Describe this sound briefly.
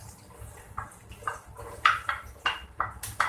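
Wooden spatula scraping chopped onion off a plate into a pot of oil.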